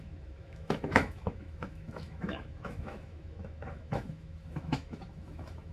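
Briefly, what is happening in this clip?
Cardboard shipping box being cut open with a box cutter and its flaps pulled apart: scattered scrapes, taps and cardboard rustles.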